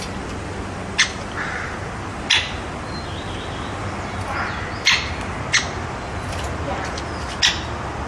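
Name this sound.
woodpecker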